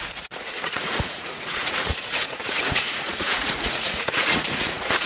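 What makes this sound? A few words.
footsteps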